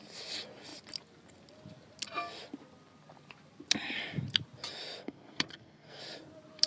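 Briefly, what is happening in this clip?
Two people eating Maggi noodles by hand close to the microphone: irregular chewing and short mouth clicks and smacks, with no steady rhythm.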